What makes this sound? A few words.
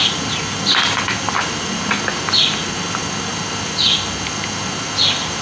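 chirping animal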